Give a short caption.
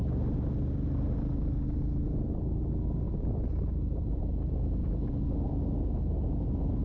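Ducati Multistrada 1200S's 1198 cc Testastretta DVT L-twin running under way through a Termignoni full racing exhaust, a steady deep rumble with the engine note shifting only slightly.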